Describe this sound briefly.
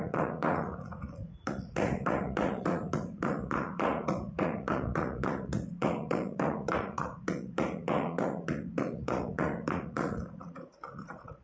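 Stone pestle pounding reddish-brown chalk pieces in a stone mortar.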